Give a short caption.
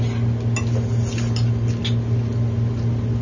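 Cutlery clinking against dishes while eating: scattered light clinks.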